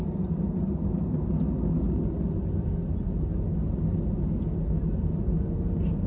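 Steady, loud engine and airflow rumble of an airliner heard from inside the passenger cabin.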